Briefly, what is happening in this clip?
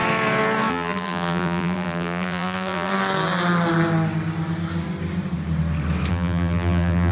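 Race car engines on a dirt oval track, several of them rising and falling in pitch as they rev and pass.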